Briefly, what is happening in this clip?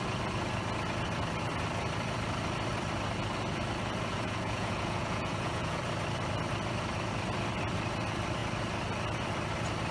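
Scania R420 truck's straight-six diesel engine running steadily while it drives the hooklift's hydraulics, as the hook arm swings.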